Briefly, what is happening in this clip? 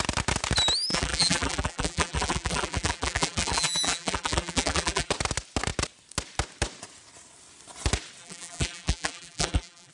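A box of fireworks going off in a bonfire: a dense, rapid string of firecracker cracks and bangs, with short whistles here and there.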